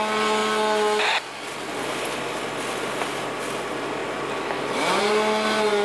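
A small engine running at high, steady revs, which cuts out about a second in and revs back up to the same pitch near the end.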